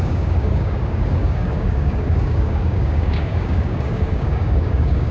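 Steady low rumble of city street traffic, with a faint short high-pitched squeak about three and a half seconds in.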